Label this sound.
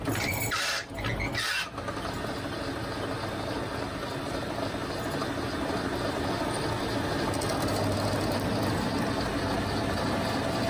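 lathe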